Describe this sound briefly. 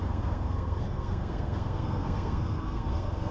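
Motorcycle engine running steadily while riding, with wind and road noise rushing over the camera microphone.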